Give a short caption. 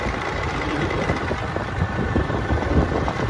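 Runners' footfalls on a dirt track, many quick irregular steps over a steady low rumble.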